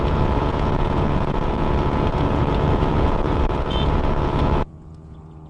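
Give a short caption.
Honda Click 125 scooter's single-cylinder engine running at a steady pitch at full speed, with wind rushing over the microphone.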